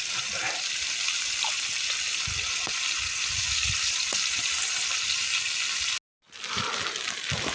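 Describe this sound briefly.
Fish frying in a pan over a campfire: a steady, faint sizzle.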